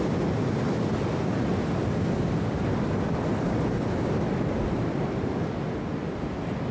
Oceano, estuario do Douro, Porto, Portugal Mapa Sonoro do Rio Douro Atlantic Ocean, Douros estuary, Portugal Douro River Sound Map